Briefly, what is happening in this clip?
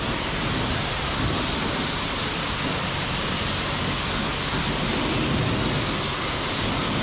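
High-pressure washer wand spraying water onto a truck: a loud, steady hiss with heavier splashing swells now and then as the spray strikes different surfaces.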